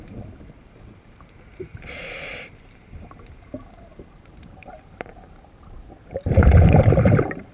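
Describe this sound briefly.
Scuba diver breathing through a regulator underwater.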